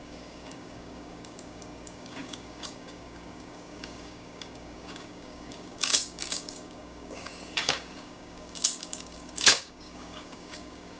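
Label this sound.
3D printer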